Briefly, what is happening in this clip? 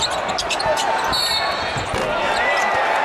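Live basketball game sound on a hardwood court: the ball bouncing among many short knocks and a few brief high squeaks, over the steady murmur of an arena crowd.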